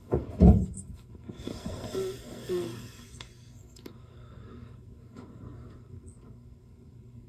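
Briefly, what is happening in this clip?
Chainsaw cylinder being lifted off its crankcase and handled.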